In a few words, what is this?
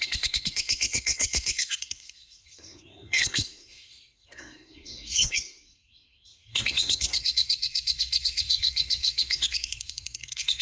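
lovebird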